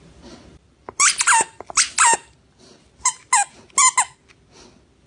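Plush duck squeaky toy squeaked repeatedly in the dog's jaws: two quick runs of sharp squeaks, each squeak dropping in pitch.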